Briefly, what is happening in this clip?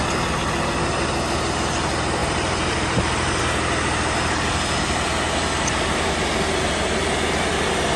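Diesel engine of a Cat D6T XL crawler dozer idling steadily.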